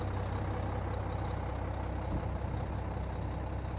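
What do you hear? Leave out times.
Diesel dump truck engine running steadily.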